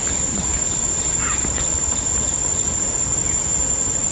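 Insects droning in one steady, unbroken high-pitched tone.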